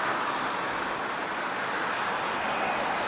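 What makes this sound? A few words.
aircraft engine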